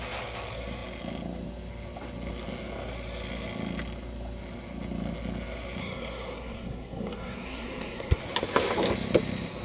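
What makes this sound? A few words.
cat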